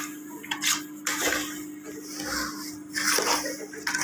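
Steel ladle scraping and clinking against the inside of a steel pot, several separate knocks and scrapes, as semolina is stirred and roasted in oil for halwa. A faint steady hum runs underneath.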